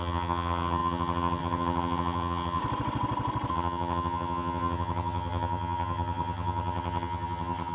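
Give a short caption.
Royal Enfield Himalayan's single-cylinder engine idling steadily, an even fast run of firing pulses.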